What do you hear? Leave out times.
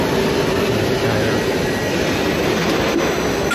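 Running blown-film extrusion line with an inline flexographic printing press: a steady machine drone with a hum and a thin high whine.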